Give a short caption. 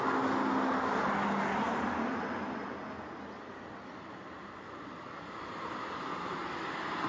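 Two road vehicles pass one after the other, their tyre and engine noise swelling and fading.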